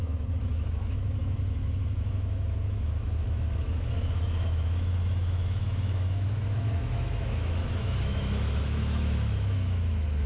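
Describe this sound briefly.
Side-by-side UTV running at low trail speed, a steady low engine drone with some driveline and tyre noise.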